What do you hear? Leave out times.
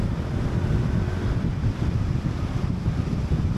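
Strong wind buffeting on an action camera's microphone, a loud fluctuating low rumble, with a faint engine note rising and falling beneath it a few times.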